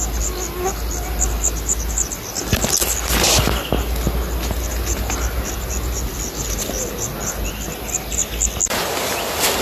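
Crickets chirping faintly in an even, repeating series, with a short cluster of clicks about three seconds in. The chirping stops abruptly about nine seconds in.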